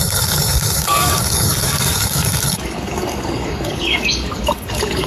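A pot of pasta cooking on a Coleman propane camp stove, hissing and sizzling with scattered small clicks. About three seconds in it cuts off abruptly to a quieter outdoor background with a brief faint chirp.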